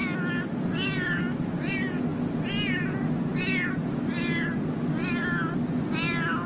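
Young ginger kitten meowing over and over, about one meow a second, each call rising then falling in pitch. A steady low hum runs underneath.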